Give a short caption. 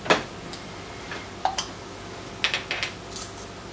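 Small objects handled on a workbench.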